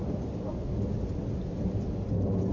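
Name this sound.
thunder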